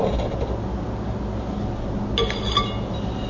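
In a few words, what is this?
spatula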